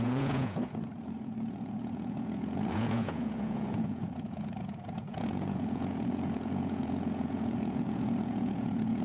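Rolls-Royce Meteor V12 tank engine running. It holds a steady note, drops back about half a second in, revs up briefly about three seconds in, then settles to a steady run.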